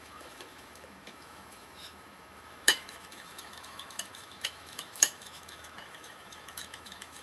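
A spoon clinking against a small dish while a mustard dipping sauce is mixed: one sharp clink about three seconds in, then a few lighter clinks a couple of seconds later.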